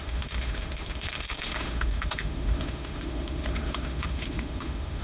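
Car keys and small plastic mushroom keychains jangling and clicking together on a key ring as they are handled, with scattered light clinks that are loudest about one and a half seconds in.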